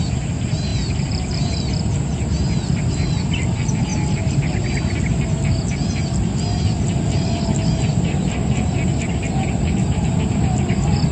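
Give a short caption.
Outdoor ambience: small birds chirping in quick repeated notes over a steady high insect drone and a low background rumble.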